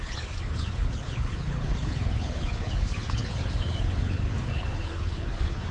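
Steady low rumble of wind on the microphone over the rush of the rain-swollen Bagmati River, with a few short, high bird chirps.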